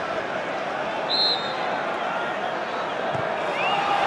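Steady background noise of a large football stadium crowd, with a short high tone about one and a half seconds in.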